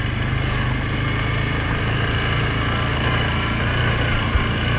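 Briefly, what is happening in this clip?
2019 Suzuki KingQuad 750 ATV's single-cylinder engine running steadily along a dirt trail, its note shifting a little with the throttle a few times.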